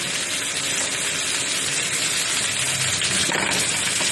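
Oil and spices sizzling gently in the bottom of a cooking pot: a steady crackling hiss, with a brief louder sound about three and a half seconds in.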